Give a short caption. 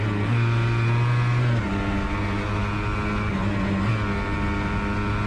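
1994 Yamaha Blaster 200's single-cylinder two-stroke engine running under load on a ride, its pitch changing in steps with the throttle and gears.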